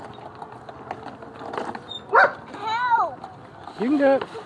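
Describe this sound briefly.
Young children's voices: short high-pitched cries, calls and squeals, a few of them sharp and loud.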